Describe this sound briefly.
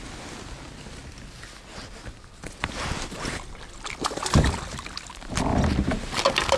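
A bass being reeled in and landed into a kayak.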